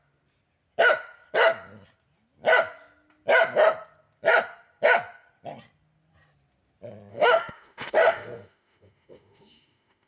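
A dog barking at a cat in a run of about a dozen short, sharp barks that stop about eight seconds in.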